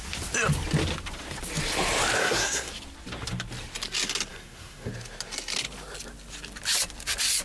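Rubbing, scraping and light knocks of a landing net and its handle being pulled out and handled over gear in a boat, with louder scrapes about one and a half seconds in and again near the end.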